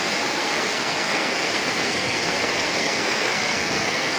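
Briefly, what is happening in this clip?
Fast mountain river rushing over rocks and shallow rapids, a steady sound of running water.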